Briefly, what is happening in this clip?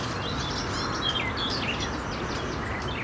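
Birds chirping and singing in quick, dense phrases over a steady background hiss.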